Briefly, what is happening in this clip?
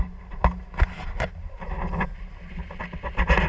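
Wind rushing over an action camera's microphone during a tandem paraglider flight.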